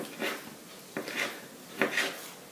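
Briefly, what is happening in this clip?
Kitchen knife slicing through a log of potato gnocchi dough on parchment paper, each cut ending in a soft tap of the blade on the counter.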